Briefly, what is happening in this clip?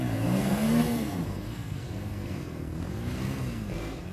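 Dirt bike engine revving hard and easing off over and over, its pitch rising and falling in waves, as the bike is worked under load up a steep, muddy climb, with some clatter.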